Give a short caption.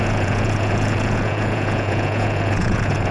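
A scooter's small engine running steadily while riding, its low hum stepping slightly up and down in pitch a few times, over a constant rushing noise.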